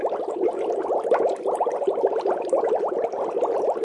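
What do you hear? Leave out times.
Continuous bubbling water, a dense, even crackle of small bubbles that runs on without a break.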